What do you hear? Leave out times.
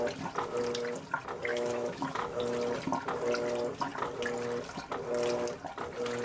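Electrolux Premium Care LWI13 washing machine in its wash phase. Water and clothes slosh in the drum while the motor hums in short, even pulses, switching on and off in a quick regular rhythm as the wash action reverses.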